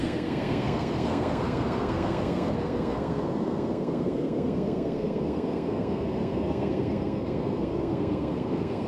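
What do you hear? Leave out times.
Ocean surf breaking and washing in over the shallows around the feet, a steady loud rush of water and foam, with wind buffeting the microphone.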